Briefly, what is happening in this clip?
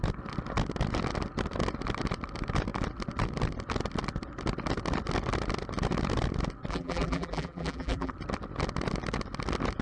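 Bicycle riding along a rough tarmac path, picked up by a camera mounted on the bike: steady tyre and road noise with constant fast rattling and clicking.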